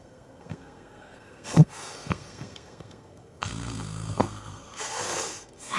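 A person breathing noisily through the nose: a few short, snore-like snorts and sniffs in the second half, with a sharp click about one and a half seconds in.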